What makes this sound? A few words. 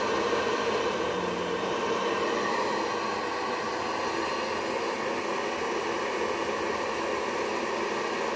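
stand mixer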